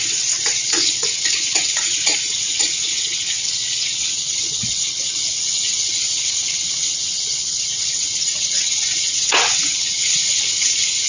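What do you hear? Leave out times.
Butter melting and sizzling in a non-stick kadai, a steady high hiss. A spoon taps and scrapes the pan as it stirs.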